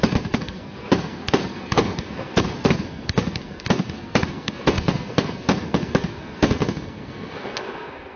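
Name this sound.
fireworks cake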